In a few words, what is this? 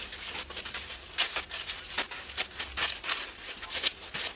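backdrop stand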